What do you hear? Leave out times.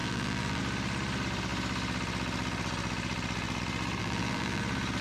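Pasquali 425 compact tractor's two-cylinder engine running steadily.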